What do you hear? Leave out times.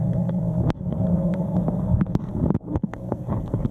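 Steady electric hum of aquarium equipment running, with water gurgling and bubbling in the tank.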